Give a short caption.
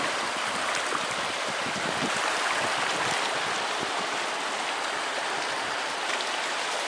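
Sea water washing among shore rocks.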